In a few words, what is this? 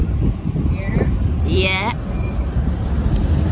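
car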